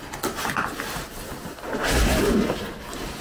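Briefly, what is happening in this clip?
Cardboard box and the dog-cot parts packed in it rustling and knocking as they are handled and a dog noses into the box: a few light clicks.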